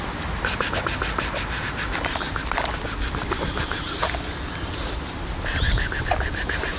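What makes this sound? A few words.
insect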